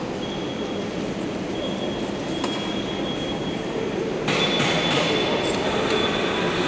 Maastricht, Pays-Bas - Maastricht station
Inside the hall of the Maastricht station. People buying tickets on automatic machines, a child trying to play piano, announcement about a train going to Randwyck and above all, a very important reverberation.
Maastricht, Netherlands